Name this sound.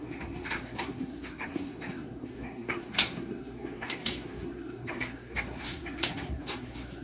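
aquarium air pump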